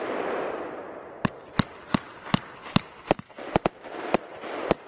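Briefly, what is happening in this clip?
Fireworks going off: many sharp bangs and pops, some single and some in quick crackling strings.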